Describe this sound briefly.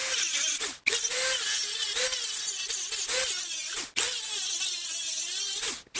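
Handheld rotary tool with a cutoff wheel cutting a small machined metal ring clamped in a vise. It runs in several bursts with short stops between them, its high whine dipping and wavering as the wheel bites into the metal.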